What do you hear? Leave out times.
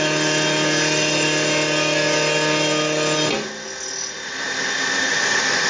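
Milling machine running, its half-inch end mill cutting notches into the edge of an aluminum plate: a steady machine whine with cutting noise.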